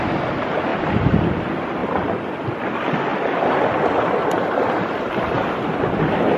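Sea waves washing on the rocks, mixed with wind blowing across the microphone: a steady rush of noise with no distinct events.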